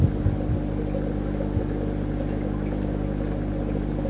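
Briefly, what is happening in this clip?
Steady low electrical hum of marine aquarium equipment, such as the tank's water pumps running, with a few small knocks now and then.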